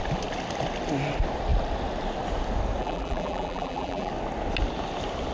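Steady rush of a shallow river's current over rocks, with a few low knocks from gear being handled and one sharp click about four and a half seconds in.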